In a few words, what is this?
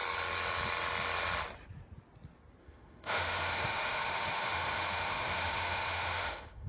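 pressure washer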